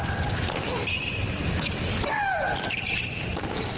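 Tennis rally on a hard court: sharp racket-on-ball hits, with a woman player's long shriek falling in pitch on her shots, twice about two seconds apart. Shorter high squeals come in between.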